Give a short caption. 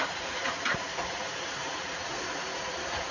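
Potato fries sizzling steadily as they deep-fry in hot oil in a wok.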